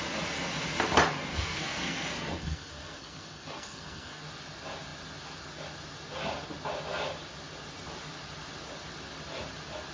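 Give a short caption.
Festival dumplings deep-frying in a stainless steel pot of oil, a steady sizzle that swells and eases in stretches. A few sharp knocks stand out over it.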